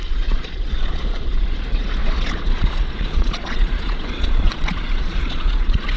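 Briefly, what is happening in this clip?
Water splashing and sloshing against a stand-up paddleboard as it moves through the sea, over a steady low rumble of wind on the microphone, with scattered short splashes.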